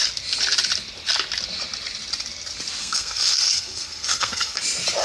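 Seasoning packet being shaken out over a pan of cream sauce and a spatula stirring it in: light, scattered rustles and scrapes, the loudest about three and a half seconds in.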